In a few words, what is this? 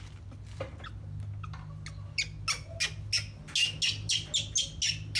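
animal call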